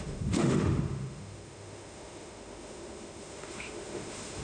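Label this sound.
elevator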